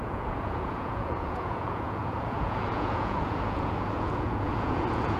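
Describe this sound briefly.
Boeing 747-400 freighter taxiing, its four turbofan engines running steadily at low thrust.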